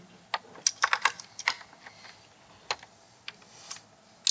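Scattered light clicks and knocks of computer hardware and a cable being handled and plugged in, with a short scraping hiss near the end.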